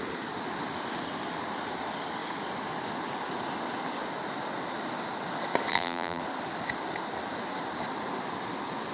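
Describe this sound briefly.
Steady rush of a fast river flowing past the bank.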